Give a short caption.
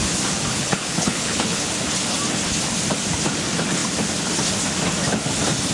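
A train headed by four Austerity saddle-tank steam locomotives working hard, heard from an open carriage window: a dense, steady mass of exhaust noise with the carriage wheels clattering over the rail joints.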